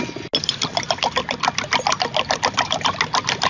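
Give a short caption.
A gloved hand squelching food around in a wet batter in a bowl.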